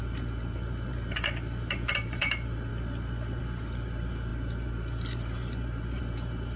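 A few short, crisp crackles of breaded, fried food about one to two seconds in, over a steady low hum.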